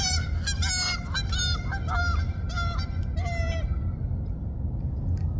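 A flock of geese honking, many overlapping calls that thin out and fade away about three and a half seconds in, over a low steady rumble.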